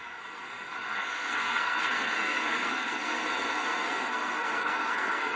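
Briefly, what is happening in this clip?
Ocean surf.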